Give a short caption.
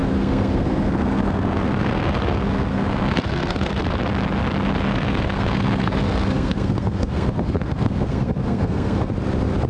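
Sea-Doo GTR 230 personal watercraft running at a steady high speed: an even engine drone over the rush of wind and water.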